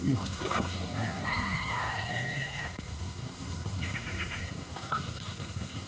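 A rooster crowing once, a long call of about two seconds, followed a second later by a shorter call. Two brief sharp clicks stand out, one near the start and one about four and a half seconds in.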